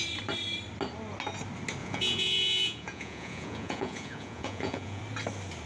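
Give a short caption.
Heavy butcher's cleaver chopping beef on a wooden log chopping block: sharp chops at an irregular pace.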